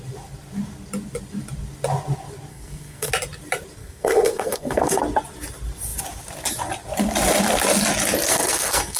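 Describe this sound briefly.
Plastic bags and sweet wrappers crinkling and rustling as they are handled, with scattered clicks and light knocks.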